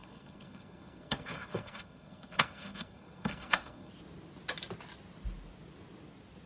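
Light clicks and short scrapes of an old metal watercolour tin and a craft knife being handled, in several small clusters, then a soft thump near the end as the tin is set down turned round.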